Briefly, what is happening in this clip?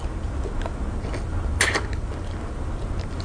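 Close-miked eating sounds of a person eating eba and slimy okro-melon soup by hand: chewing, wet mouth smacks and finger-licking. Scattered sharp clicks run over a steady low hum.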